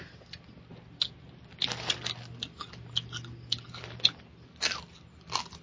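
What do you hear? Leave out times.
Cooked crab being eaten by hand: irregular sharp cracks and crunches of shell being bitten and broken apart.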